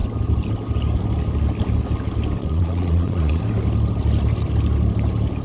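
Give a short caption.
Small boat's motor idling at low speed, a steady low hum.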